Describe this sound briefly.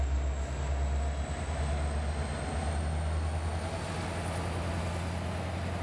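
BNSF diesel locomotives pulling a coal train away.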